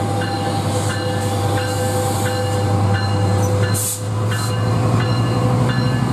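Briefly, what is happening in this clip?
Diesel passenger train rumbling and growing steadily louder, with a bell ringing at a steady pace throughout.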